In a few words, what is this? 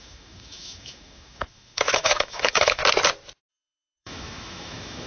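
highlighter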